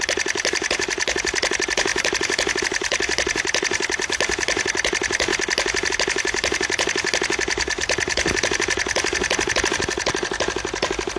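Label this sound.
model engine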